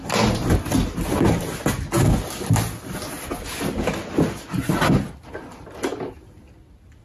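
Cardboard box being opened by hand: packing tape torn and cardboard flaps pulled back, rustling and scraping with several sharp knocks. It stops a little before the end.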